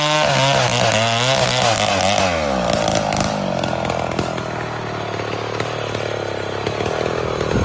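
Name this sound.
chainsaw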